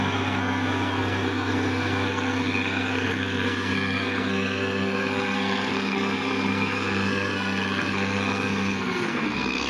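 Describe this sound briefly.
Caterpillar D6R XL bulldozer's diesel engine running steadily while the blade pushes earth.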